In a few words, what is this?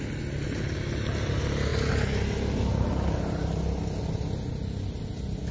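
engine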